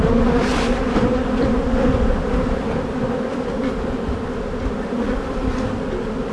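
Honeybees buzzing in the air around an open hive: a steady, even hum.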